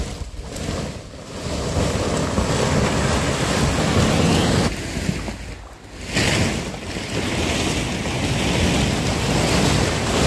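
Rustling and swishing of large fan-palm leaves being gathered and dragged: a rough hiss that swells and eases, dipping briefly about five and a half seconds in.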